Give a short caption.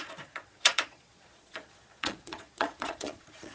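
Sharp clicks and light knocks from handling the parts and fittings of a knock-down keyboard stand during assembly, coming at irregular intervals.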